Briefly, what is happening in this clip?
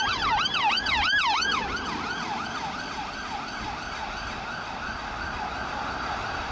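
Emergency-vehicle sirens over road traffic.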